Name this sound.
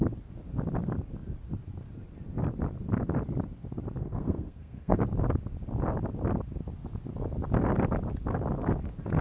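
wind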